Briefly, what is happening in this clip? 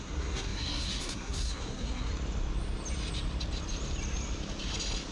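Wind buffeting the microphone as a steady low rumble.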